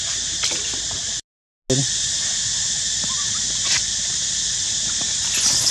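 Steady high-pitched droning of insects in the background, broken by a short total dropout about one and a half seconds in. Faint clicks and rustles, with a louder rustle near the end, come from monkeys moving over the wooden railing and dry leaves.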